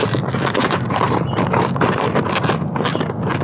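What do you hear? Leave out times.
Scissors cutting into a stiff clear plastic clamshell blister pack: an irregular run of crunching snips and crackles of the plastic.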